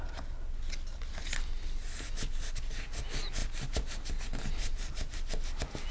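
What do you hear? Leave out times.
Cardstock paper being handled, rubbed and pressed together by hand.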